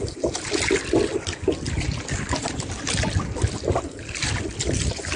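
Sea water lapping against the hull of a small outrigger fishing boat, with wind on the microphone and a few light knocks.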